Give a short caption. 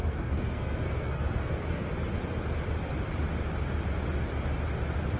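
Steady outdoor background rumble, weighted low, with no distinct events.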